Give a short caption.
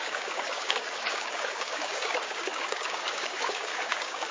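Fast-flowing river water rushing and splashing: a steady wash of water sound dotted with many small splashes.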